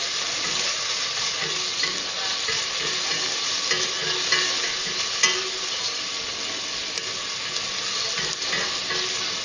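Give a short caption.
Onions frying in hot oil in a pan, a steady sizzle, while a wooden spatula stirs them, with a short scrape or knock against the pan now and then.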